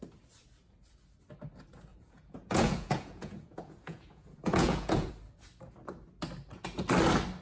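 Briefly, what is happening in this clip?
Plastic trim clips of a Toyota Highlander's liftgate interior panel popping loose as the panel is pulled off by hand: several sharp snaps and clunks at irregular spacing, with a few softer knocks between.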